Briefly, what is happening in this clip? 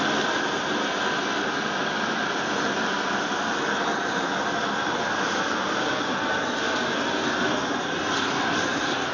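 Steady, even rushing noise of a flame burning off antifouling paint on a boat hull during repair.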